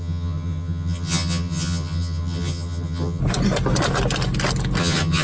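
Snack packaging being handled and crinkled, quiet at first, then a run of rapid crackles from about halfway through. A steady low hum lies underneath.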